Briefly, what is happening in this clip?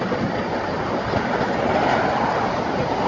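Heavy demolition plant running: the diesel engines of tracked excavators and a tracked mobile crusher, a steady rumble with irregular clattering of broken concrete and brick.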